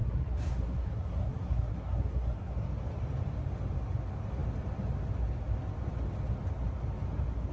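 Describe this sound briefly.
Steady low rumble of a semi-truck at highway cruising speed, engine and road noise heard from inside the cab.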